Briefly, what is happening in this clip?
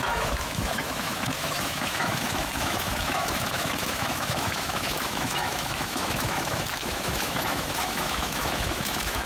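Horses' hooves clopping as a horse-drawn cart drags a scraper blade through mud and manure, with irregular knocks and clanks throughout.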